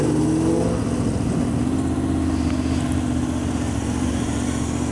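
Motorcycle engines running at low speed as the bikes pull away: a brief rise in pitch in the first second, then a steady low drone.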